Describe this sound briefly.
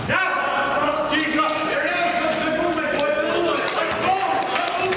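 Game sound of a basketball being dribbled and bouncing on a gym floor, with players' voices in a large, echoing gymnasium.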